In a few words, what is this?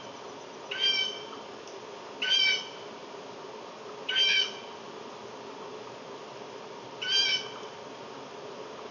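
animal call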